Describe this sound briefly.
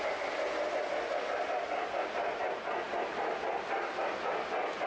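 Lionel O-gauge model of a Norfolk & Western J-class 4-8-4 steam locomotive pulling streamliner passenger cars on three-rail track: a steady whir and rumble of motor and wheels.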